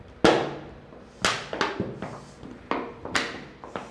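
A series of sharp knocks, about five at irregular spacing, each dying away quickly, the first one the loudest.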